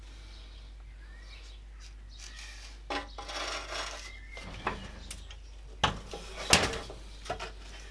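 Handling noises from a classic Mini heater unit as a new heater matrix is slid into its metal casing: scraping and rubbing with several sharp knocks, the loudest late on.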